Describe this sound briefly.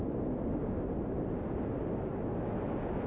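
Wind blowing across a handheld phone's microphone: a steady, deep, rushing noise with no distinct events.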